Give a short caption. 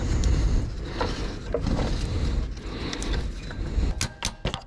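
Handling noise from a ribbed power steering belt being worked by hand onto a car's crankshaft pulley: scuffing and light taps over a low steady rumble.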